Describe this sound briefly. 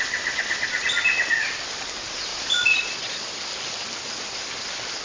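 Steady rush of a flowing stream over rocks, with wild birds calling over it.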